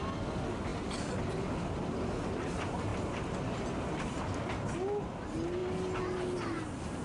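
Passenger cars of a narrow-gauge train rolling along the track, heard from aboard: a steady rumble of wheels on rail with scattered sharp clicks from the rail joints.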